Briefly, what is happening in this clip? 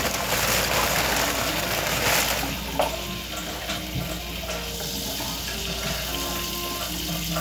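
Tortilla frying in butter in a pan, a steady sizzle, with a few sharp clicks scattered through.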